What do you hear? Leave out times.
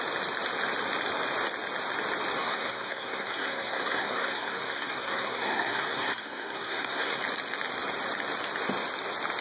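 Heavy cloudburst rain pouring down in a thunderstorm, a steady dense hiss of drops hitting the ground and roofs.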